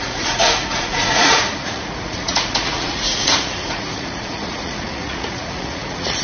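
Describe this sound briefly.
Cabbage, bacon and water boiling in a saucepan over a gas flame: a steady bubbling with scattered short pops and light clicks.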